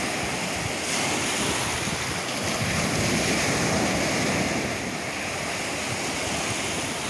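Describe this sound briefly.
Small sea waves breaking and washing up over a sandy beach at the water's edge.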